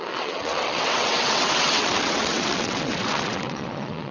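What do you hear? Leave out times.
F-16 fighter jet taking off on afterburner.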